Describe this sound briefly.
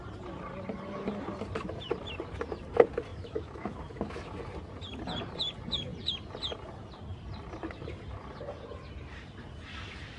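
Ducklings peeping in short runs of quick, high peeps, over a soft shuffling, with scattered sharp taps of bills pecking feed off the bottom of a plastic crate.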